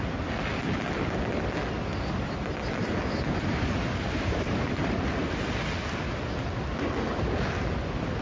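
Fireworks going off in quick succession: a continuous, dense barrage of low booms blending together, with crackling throughout.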